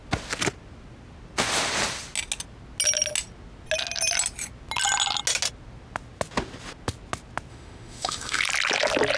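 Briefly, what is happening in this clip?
Coffee ice cubes clinking one after another into a drinking glass.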